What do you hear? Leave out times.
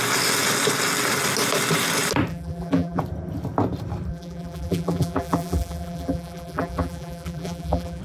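Meat sizzling in a non-stick frying pan with seasoning sauce as a wooden spoon stirs it, with clicks and scrapes of the spoon against the pan.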